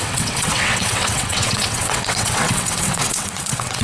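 Egg omelette with chopped spring onion sizzling in oil in a small frying pan, with a steady hiss and scattered crackling pops.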